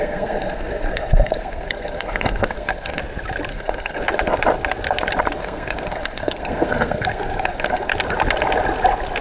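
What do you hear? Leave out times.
Underwater ambience picked up by a camera in a waterproof housing.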